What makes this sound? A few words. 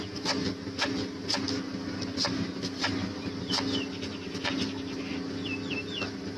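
knife chopping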